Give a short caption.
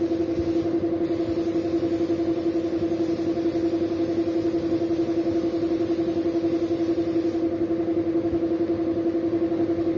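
Air spray gun hissing as it sprays paint onto a motorcycle wheel rim.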